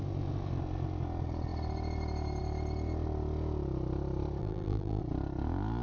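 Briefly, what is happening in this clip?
Suzuki LT-Z400 quad's single-cylinder four-stroke engine under way.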